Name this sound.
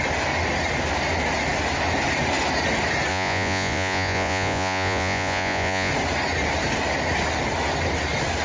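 train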